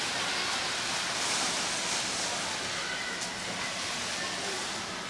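Steady wash of splashing from swimmers racing front crawl in an indoor pool, echoing in the hall, with crowd voices in the background.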